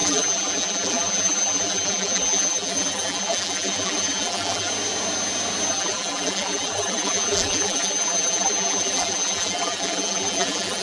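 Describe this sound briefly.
Canister vacuum cleaner running steadily, a constant drone of suction with a high-pitched motor whine.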